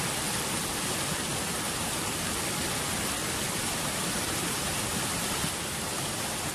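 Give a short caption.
Small mountain stream cascading over rocks: a steady rush of water.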